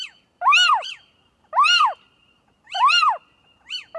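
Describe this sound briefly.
Little owl calling.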